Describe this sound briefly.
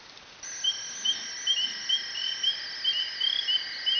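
Night chorus of frogs and insects.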